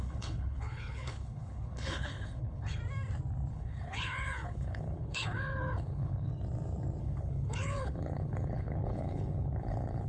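Domestic cats meowing: about eight short meows, each rising then falling in pitch, scattered through the stretch over a steady low rumble.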